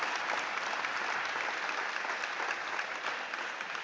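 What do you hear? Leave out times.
Audience applauding.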